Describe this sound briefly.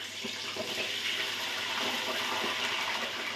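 Raw chicken pieces sizzling in hot ghee in a steel karahi.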